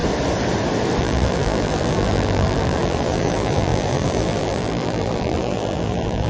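Steady rushing roar of river water pouring over a low dam's spillway.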